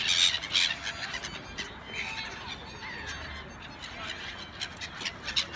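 A flock of black-headed gulls calling in flight. There is a burst of calls about half a second in, scattered calls through the middle, and another burst near the end.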